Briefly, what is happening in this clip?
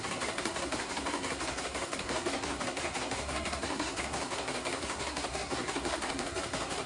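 CNY E900 computerized embroidery machine stitching a design on a test run after servicing: a steady, rapid mechanical clatter of needle strokes that keeps an even pace throughout.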